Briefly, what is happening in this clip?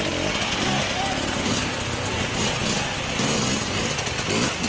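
Off-road dirt bike engines revving up and down in repeated bursts as riders work their bikes up a steep rock section, with spectators' voices and shouts throughout.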